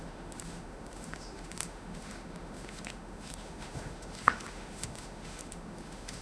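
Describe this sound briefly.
Wooden spoon stirring and scraping through fried rice and a fried egg in a ceramic bowl: soft squishing and small clicks, with a few sharp knocks of the spoon on the bowl.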